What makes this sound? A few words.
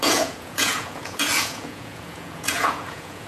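spatula and wok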